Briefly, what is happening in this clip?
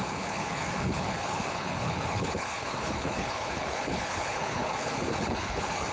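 Taylor 550M heavy forklift's engine running with a continuous rumble.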